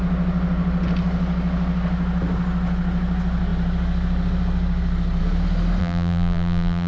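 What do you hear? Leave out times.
Heavy tow truck on the move: a steady low engine and road drone.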